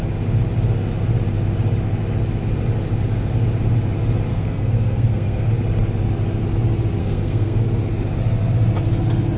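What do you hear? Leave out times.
A large engine running steadily with a low rumble.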